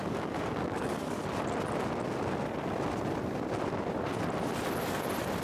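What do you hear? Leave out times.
Strong wind buffeting the microphone of a GoPro Hero Session camera riding on a moving bicycle: a steady, dense rush of noise.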